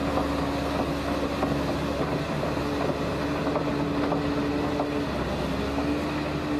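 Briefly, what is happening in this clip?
Crawler excavator's steel tracks clanking and knocking as it climbs the ramp and travels along a lowboy trailer deck, over the steady hum of its engine.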